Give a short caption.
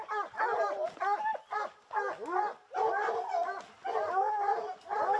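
A pack of bear hounds barking and bawling, several dogs at once in quick overlapping calls.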